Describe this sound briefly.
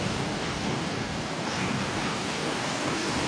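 Ocean surf breaking and washing over shoreline rocks: a loud, steady rushing of white water.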